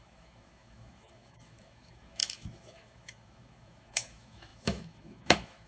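Scissors snipping sewing thread close to a ribbon bow, heard as a few short, sharp clicks spread over the second half, the loudest near the end.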